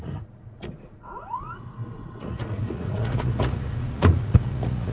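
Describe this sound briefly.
Videocassette player mechanism clicking and whirring as it goes into playback.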